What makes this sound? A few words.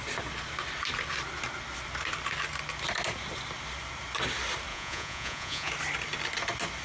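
scissors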